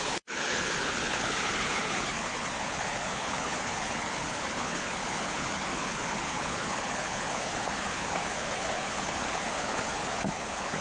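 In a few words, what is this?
stream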